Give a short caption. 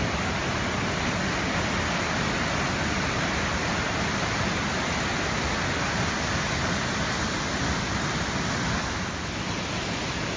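A river in flood rushing past as a steady, loud torrent of churning brown floodwater.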